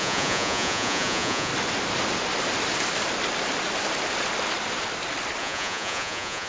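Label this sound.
ocean waves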